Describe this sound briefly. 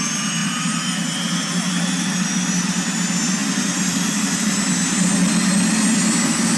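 Jet-turbine motorcycle engine running with the bike standing still: a high turbine whine that climbs slowly in pitch and grows louder as the engine spools up, over a steady low drone.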